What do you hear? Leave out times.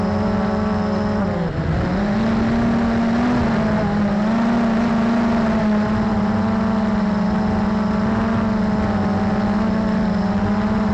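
Battery-powered drone's electric motors and propellers whining steadily, heard loud through its own onboard camera.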